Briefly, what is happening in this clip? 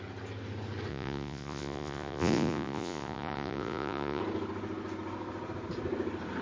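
Two dogs panting as they play, over a steady low engine-like hum.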